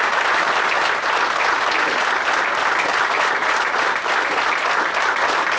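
An audience applauding, many hands clapping at a steady level.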